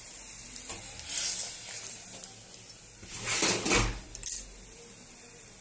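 A flat metal spatula scraping and clinking against a metal kadai while stirring frying masala. There are light taps at first, a louder scrape a little past halfway, and a sharp clink just after it.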